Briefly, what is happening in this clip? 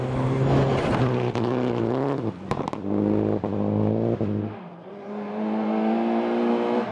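Rally cars at speed on gravel stages, engines revving hard and rising and falling in pitch through gear changes as they pass, in several loud passes.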